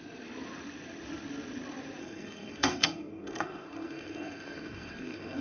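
Trio KX-6000 stereo cassette deck rewinding a tape: a faint, steady mechanical whir from the tape transport, with two sharp clicks close together about halfway through.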